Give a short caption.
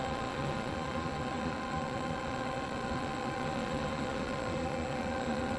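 Model plane's motor and propeller whining steadily in flight, with wind rushing over the onboard camera's microphone.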